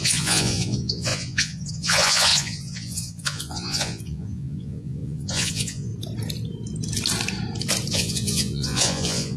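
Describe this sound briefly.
A hand sloshing and squeezing in a bowl of buttermilk and ice-cold water, gathering freshly churned butter into a lump: irregular wet squelches, splashes and drips over a steady low hum.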